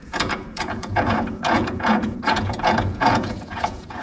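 Hand ratchet clicking in quick repeated strokes, about three a second, as the bolts of a disc-brake caliper bracket on the front spindle are tightened down.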